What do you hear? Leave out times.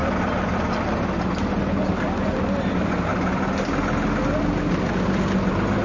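Many people talking at once over running vehicle engines and road traffic.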